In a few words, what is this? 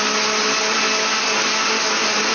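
blender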